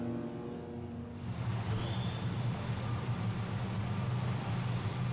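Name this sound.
ship horn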